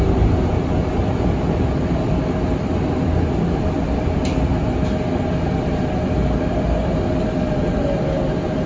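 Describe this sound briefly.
Seoul Subway Line 2 electric train heard from inside the car, running on the rails with a steady rumble and a squealing tone.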